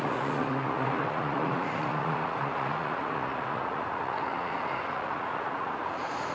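Fire engine's diesel engine running in the station bay: a steady engine noise, with a low steady drone that stops about three and a half seconds in.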